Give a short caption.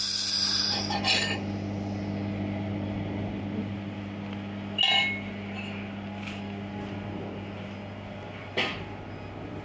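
Handheld fiber laser welder running a seam on steel plate.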